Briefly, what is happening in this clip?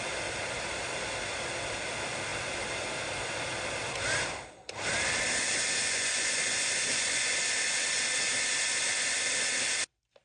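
Hair dryer blowing steadily. It grows weaker and stronger a few times, with a thin whine in the stronger stretches.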